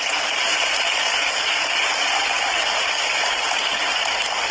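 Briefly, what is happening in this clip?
Audience applauding.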